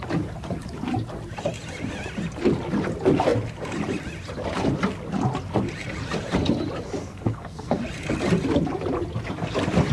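Sea water lapping and slapping against the hull of a small drifting boat, with scattered irregular knocks and clicks.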